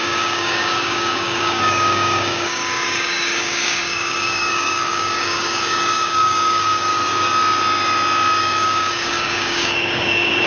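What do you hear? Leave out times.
Table saw running with a steady hum while wood is pushed through the blade, the cutting noise changing abruptly several times.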